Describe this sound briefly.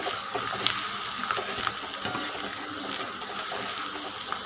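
Chopped onions sizzling in hot oil in a steel kadai.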